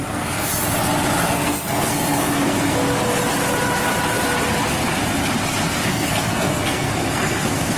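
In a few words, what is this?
train horn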